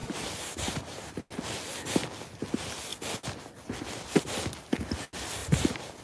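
Footsteps of a person walking at a steady pace on a wet tarmac lane, landing about twice a second.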